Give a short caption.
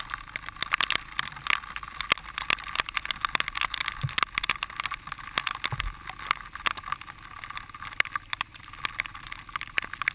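Dirt bike ridden over a rough, muddy trail, heard from a rider-mounted camera: the engine runs steadily under constant rattling and knocking from the bumps.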